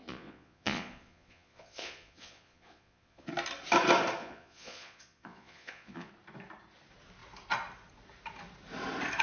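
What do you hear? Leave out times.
Workshop handling sounds: metal parts and hand tools clinking, knocking and scraping irregularly.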